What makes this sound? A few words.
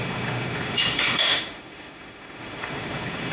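rooster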